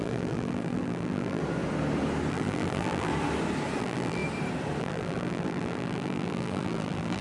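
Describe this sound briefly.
Steady road traffic: vehicles running past, a continuous low rumble with a hiss over it.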